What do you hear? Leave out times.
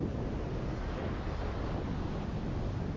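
Steady wind buffeting the microphone, over the wash of waves breaking against a rocky shoreline.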